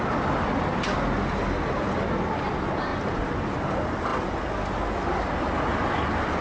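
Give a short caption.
Street traffic: cars moving slowly through a narrow street, a steady wash of engine and tyre noise.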